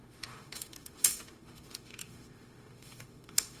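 Plastic clicks and snaps as the panels of a B2FIVE Acid Rain Stronghold mech toy are flipped up and handled, with two sharper snaps, one just over a second in and one near the end.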